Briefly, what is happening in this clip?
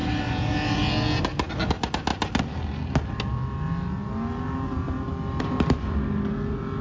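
Fireworks bursting.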